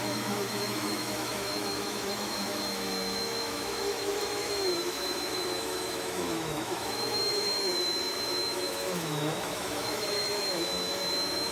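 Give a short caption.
Bissell PowerForce upright vacuum cleaner running steadily over a thick shag rug, a high motor whine over a lower hum.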